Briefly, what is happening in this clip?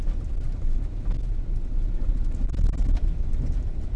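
Off-road vehicle driving over a rough dirt track: a steady low rumble of engine and tyres, with a few louder, rougher stretches.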